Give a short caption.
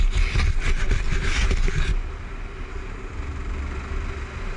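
Kawasaki KLR 650's single-cylinder engine running steadily under way on a dirt and gravel road, under a heavy low wind rumble on the microphone.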